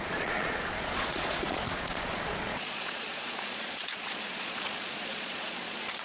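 A shovel scraping and pushing loose soil into a hole in grassy ground, heard as a few clusters of short scrapes and clicks over a steady hiss.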